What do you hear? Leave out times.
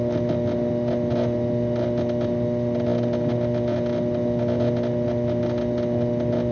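Steady electric hum of a pottery wheel's motor running, a few even tones held constant without change.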